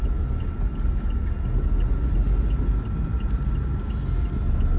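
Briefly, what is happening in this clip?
Off-road SUV driving along a rough track, heard from inside.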